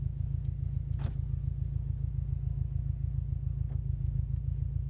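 2017 Subaru STI's turbocharged 2.5-litre flat-four idling steadily through an Invidia R400 cat-back exhaust, heard from inside the cabin as an even, pulsing low rumble.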